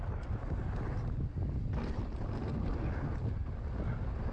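Steady wind rush buffeting the microphone of a mountain biker riding fast downhill, with the bike's tyres rolling over loose gravel and rock and small ticks and rattles from the bike.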